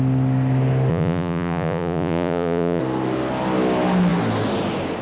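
Tupolev Tu-95's four NK-12 turboprops with contra-rotating propellers passing low overhead: a loud, steady propeller drone with a strong pitched hum. The roar peaks about three and a half seconds in, and the pitch then drops as the aircraft goes over.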